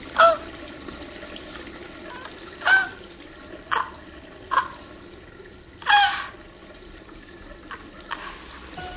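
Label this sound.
woman's gasps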